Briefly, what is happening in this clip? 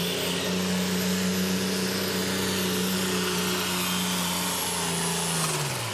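Turbocharged New Holland diesel pulling tractor running flat out under load as it drags a weight-transfer sled.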